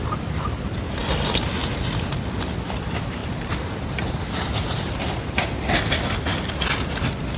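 Dry fallen leaves rustling and crackling in short, irregular rustles under someone's feet or movement, starting about a second in and dying away near the end.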